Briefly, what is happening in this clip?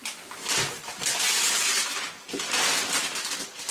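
Gift wrapping paper and tissue paper rustling and tearing as a layered present is unwrapped, in several bursts of crackling.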